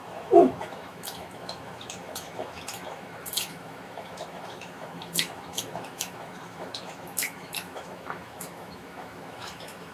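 Close-miked wet chewing and mouth clicks from eating soft steamed kabocha squash with stretchy melted cheese: scattered smacks and sticky clicks throughout, with a brief hum about half a second in.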